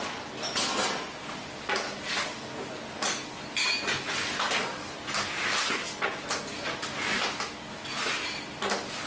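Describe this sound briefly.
Kitchen clatter: irregular clinks and knocks of dishes, pans and utensils being handled in a professional kitchen.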